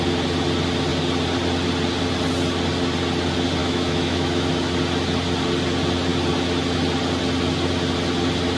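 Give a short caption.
A steady machine hum with several low held tones over an even hiss, unchanging throughout.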